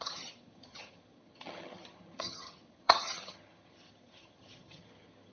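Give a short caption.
Metal spoon scraping and clinking against a stainless steel bowl as dry flour is stirred, in irregular strokes.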